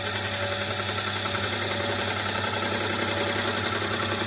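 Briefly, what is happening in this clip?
Metal lathe running, its motor and gears humming steadily, while a lathe tool turns down a piston casting with a steady high cutting noise.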